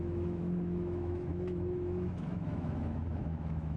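Nissan S13's turbocharged SR20DET four-cylinder engine running under way, heard from inside the cabin, through a short cut-down exhaust pipe. A steady higher tone in the engine sound stops about two seconds in.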